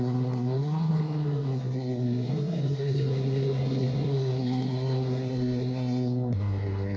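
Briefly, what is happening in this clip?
Jet ski engine running at speed, its pitch wavering slightly up and down with the throttle.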